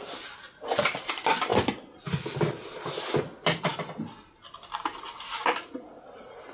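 Hard plastic fan parts being handled and moved about: scraping and rubbing with a few sharp clicks and knocks, the loudest about one and a half, three and a half and five and a half seconds in.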